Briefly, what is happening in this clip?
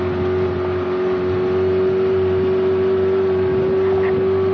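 Outboard motor of a small boat running steadily under way, one even engine note throughout.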